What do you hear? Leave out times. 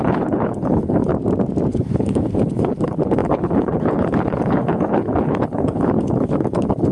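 Wind buffeting the microphone.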